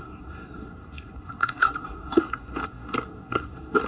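Hard peanut brittle bitten with a loud sharp crack about one and a half seconds in, then chewed in steady crunches, roughly two or three a second.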